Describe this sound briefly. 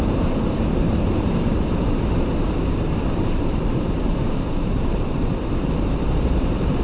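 Van's heater fan blowing at full speed to keep the windscreen clear of frost: a steady rushing noise that does not change, over a low rumble from the van driving.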